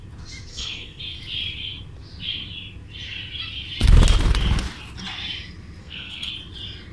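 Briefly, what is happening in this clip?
Pet cage birds chirping.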